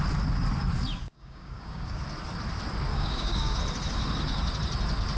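Outdoor ambience of insects trilling steadily in several high, even pitches over a low rumble. The sound drops out briefly about half a second in, then fades back in.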